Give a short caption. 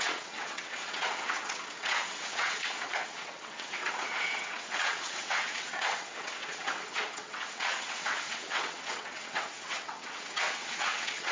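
Slide booties striding back and forth on a plastic slide-board sheet, a skating-stride drill.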